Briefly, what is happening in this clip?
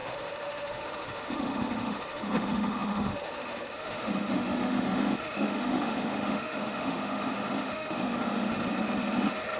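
Microlux 7x16 mini lathe running, taking rough turning passes on an aluminium part.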